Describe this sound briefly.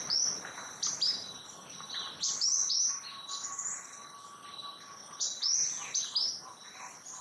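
White-winged tanager calling: short, sharp, downslurred high notes given in quick groups of two to four, with short pauses between the groups.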